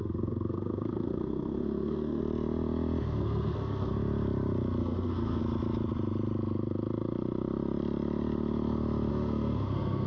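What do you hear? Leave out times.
ATV engine running steadily under part throttle, its pitch rising and falling a few times.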